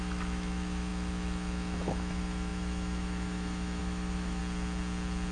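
Steady electrical mains hum with a ladder of evenly spaced overtones, and one faint tick a little past one and a half seconds in.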